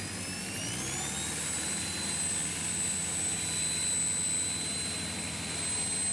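Engine of a loaded tracked rice-hauling cart revving up about half a second in, with a turbocharger whine that rises and then holds a high steady pitch. The engine is working hard to drag the cart through sticky, boggy paddy mud.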